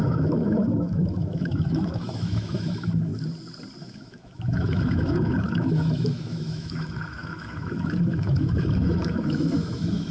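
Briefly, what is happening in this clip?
Scuba regulator breathing underwater.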